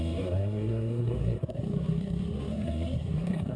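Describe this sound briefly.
Small gasoline lawn mower engine running steadily under load while cutting through tall weeds and brush, its pitch wavering as the load changes.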